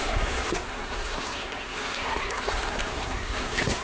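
Shallow stream water running and trickling, with a couple of short splashes in the water as a hooked brook trout is landed by hand. A low rumble fades out about a second in.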